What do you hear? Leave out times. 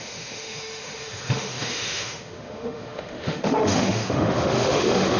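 South Western Railway electric multiple-unit train passing close over a level crossing.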